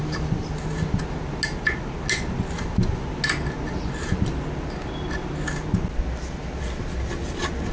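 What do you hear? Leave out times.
Metal tools clinking and knocking on metal parts.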